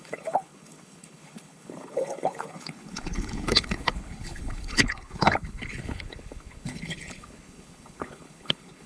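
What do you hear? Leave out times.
Muffled water sounds heard through an underwater camera: irregular swishes and gurgles as a freediver moves.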